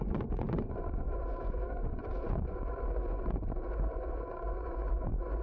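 Steady loud rumble of a moving bike heard from a camera mounted on it: wind on the microphone and road vibration over a steady hum. There are a few knocks about half a second in as it rolls over rough, patched pavement.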